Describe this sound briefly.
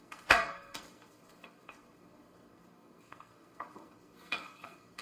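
Metal cooking pot clanking and knocking against a stainless steel serving platter as it is turned over to empty the biryani out.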